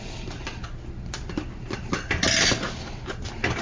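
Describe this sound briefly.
Metal tire irons clinking and knocking against a dirt bike wheel rim as the tire bead is levered on.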